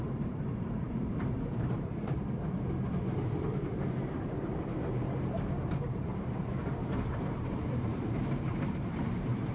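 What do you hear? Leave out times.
Narrow-gauge park railway train running steadily, heard from an open-sided passenger carriage: a constant low rumble of the wheels on the track with light clicking and clatter from the rails.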